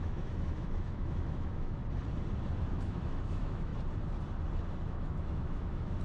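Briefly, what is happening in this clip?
Vehicle on the road.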